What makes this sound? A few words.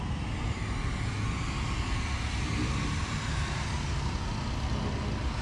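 machine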